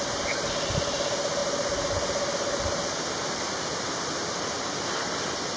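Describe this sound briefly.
Eastern screech-owl singing its monotone trill.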